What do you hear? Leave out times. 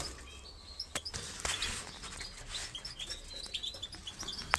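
European goldfinches chirping with short high calls, with bursts of wingbeats as birds flap between the perches and the wire of the cage a few times.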